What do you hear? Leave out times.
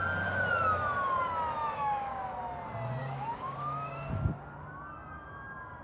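Road traffic passing.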